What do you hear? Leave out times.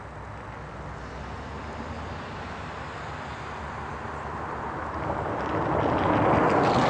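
EMD GP38-2 diesel locomotive approaching under power.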